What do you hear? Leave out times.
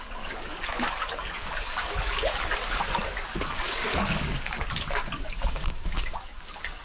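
Seawater splashing and trickling around a wading spearfisher in the shallows.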